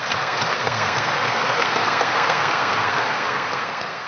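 Audience applauding, breaking out at once and keeping up steadily, a dense patter of many hands clapping.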